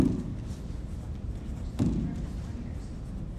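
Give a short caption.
Lacrosse wall ball.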